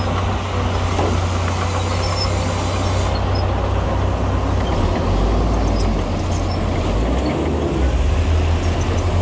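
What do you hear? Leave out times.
Heavy diesel earthmoving machinery running under load.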